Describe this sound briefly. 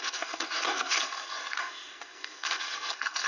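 Handling noises from a black plastic mower battery housing and the small sealed battery being slid out of it: scattered scrapes, clicks and knocks on a wooden workbench.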